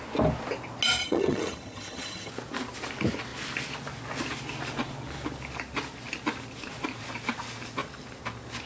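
A dull knock, then a sharp ringing clink of a metal fork against a ceramic plate about a second in. After it come soft tissue-paper rustling and small clicks and rustles as a tissue is wiped across the mouth.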